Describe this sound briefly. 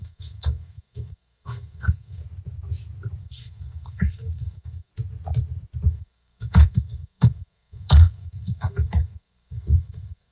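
Computer keyboard keystrokes, faint and irregular, as a command is typed.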